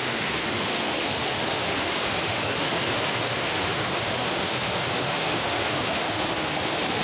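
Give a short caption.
Small waterfall pouring over rocks close to the microphone.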